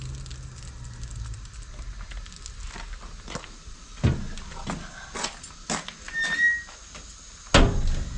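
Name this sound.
pouring water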